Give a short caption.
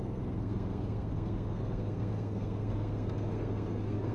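Ride-on miniature train running steadily along its track: a constant low drone from the locomotive with the rumble of the cars rolling on the rails.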